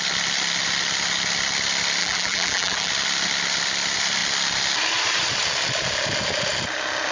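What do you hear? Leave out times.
Corded jigsaw starting up and sawing through PVC board: a loud, steady motor whine with the blade chattering in the cut.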